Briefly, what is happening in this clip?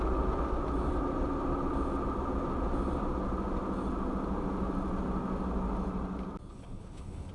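Kei van on the move.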